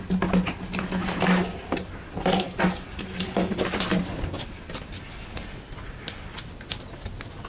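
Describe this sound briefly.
Hard plastic toy airplanes being set down and slid about on a tabletop by hand: scattered clicks and knocks with brief scraping.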